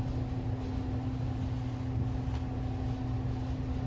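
A steady low mechanical hum with a faint constant tone, with a light click about two seconds in.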